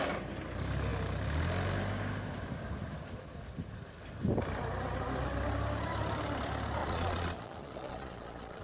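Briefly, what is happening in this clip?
Diesel tractor engine running steadily at low speed.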